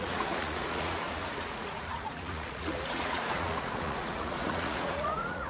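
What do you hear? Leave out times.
Steady rushing of sea water and waves, with wind on the microphone.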